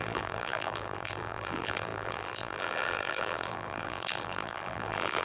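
Eating sounds at the table: a few sharp clicks of utensils against dishes, one louder about four seconds in, over soft wet sounds of eating noodle soup.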